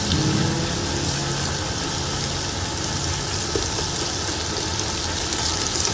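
Onions and corned beef frying in hot oil in a pot: a steady sizzle with fine crackling throughout.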